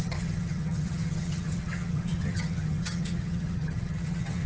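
Classroom room tone: a steady low hum with light ticks and clicks at irregular times.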